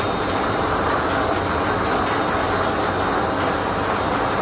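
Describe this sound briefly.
Olive mill machinery running steadily, with olives rattling as they tumble off a belt conveyor on their way to the crushers. The noise is loud and even, with no pauses.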